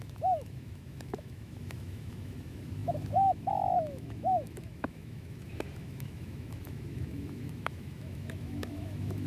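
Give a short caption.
Spotted dove cooing.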